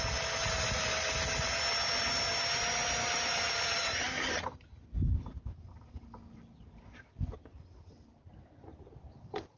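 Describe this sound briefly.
Cordless drill with a quarter-inch bit boring holes through a plastic air intake duct.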